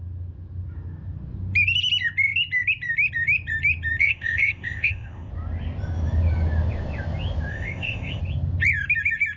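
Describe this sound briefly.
Orange-headed thrush singing in bursts of fast, varied, high warbling and whistled phrases, broken by short pauses.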